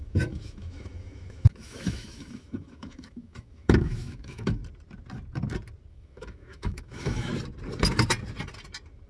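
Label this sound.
water pump, case handling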